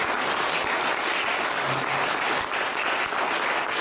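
Audience applauding: many people clapping, a dense steady patter of hand claps.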